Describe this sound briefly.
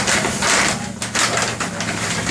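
A plastic crisp packet crinkling and rustling in irregular, sharp bursts as a Labrador puppy with its head stuck inside it moves its head about.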